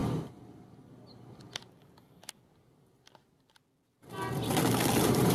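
Juvenile western kingbird beating its wings against twigs and a wall in a failed flight attempt: a rapid rustling flutter starting about four and a half seconds in. Before it, a short rustle and a few faint clicks.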